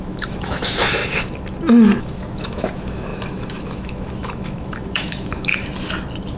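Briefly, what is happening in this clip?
A person slurping and chewing brothy Samyang ramen noodles.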